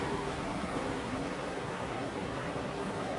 界橋, Chenggong Township - Standing on the rocky shore
sound of the waves, At the seaside, Standing on the rocky shore
Zoom H2n MS+XY